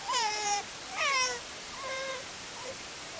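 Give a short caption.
Young infant's high-pitched squeals and whines: four or five short calls.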